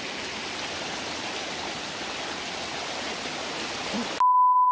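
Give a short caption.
Shallow rocky creek running fast over stones: a steady rush of water close by.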